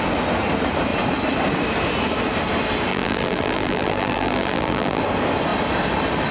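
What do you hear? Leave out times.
Freight train cars rolling steadily past at close range: a continuous, loud rumble and clatter of steel wheels on the rails.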